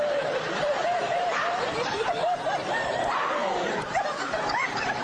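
People laughing and giggling in short bursts.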